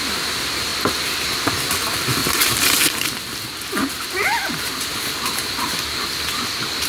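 Dogs romping on dry leaf litter: a brief scuffle of paws and rustling leaves about two and a half seconds in, followed by a couple of short high whines, over a steady insect drone.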